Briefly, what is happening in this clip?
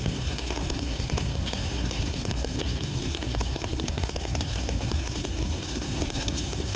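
Shielded metal arc (stick) welding with an E7018 electrode at 135 amps: the arc gives a steady, unbroken sizzling crackle as the root pass of a horizontal groove joint is laid.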